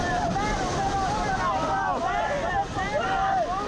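Whitewater rapids rushing loudly around an inflatable raft, with wind buffeting the action-camera microphone, and several people yelling and whooping over the noise of the water.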